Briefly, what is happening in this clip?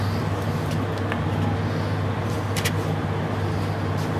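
A steady low mechanical hum with a few faint light clicks.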